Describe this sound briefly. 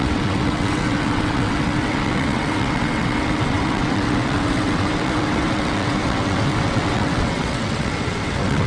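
Paper-pulp reject separator running: a steady machine drone with a constant low hum and a faint high tone over it.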